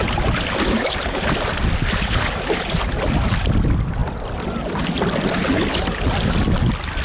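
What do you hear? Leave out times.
Choppy sea water splashing and slapping against a kayak's hull as it is paddled, with paddle strokes dipping into the water. Wind buffets the microphone with low rumbles.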